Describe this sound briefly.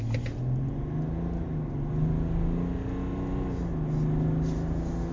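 The Silverado's 3.0 L Duramax inline-six turbo diesel, heard from inside the cab, accelerating from a stop.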